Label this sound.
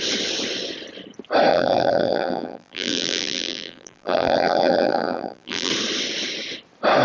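breathing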